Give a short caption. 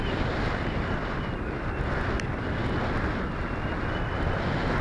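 Wind buffeting a small onboard camera's microphone, a loud steady rumble with hiss, under a faint wavering high whine.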